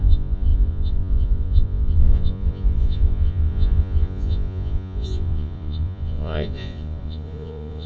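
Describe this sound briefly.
Car cabin sound while driving.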